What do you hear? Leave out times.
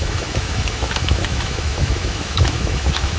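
Keys being pressed on a backlit computer keyboard: irregular clicks, some in quick little clusters, over a low steady rumble.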